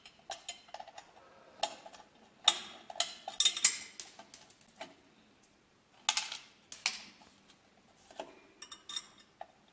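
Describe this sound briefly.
Air bike display console and its mounting bracket being fitted by hand onto the handlebar stem.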